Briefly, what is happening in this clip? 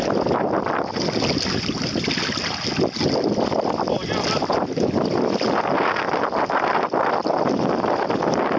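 Bare feet wading and splashing through shallow water, a continuous irregular sloshing, with wind buffeting the microphone.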